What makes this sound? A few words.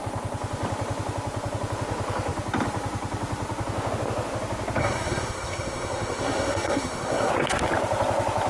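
motorcycle engine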